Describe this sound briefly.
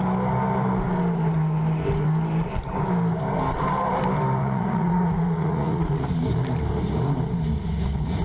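Sea-Doo personal watercraft engine running hard, its pitch rising and falling again and again as the throttle and load change, over the rush of water and spray hitting the hull and camera, with a few sharp splashes.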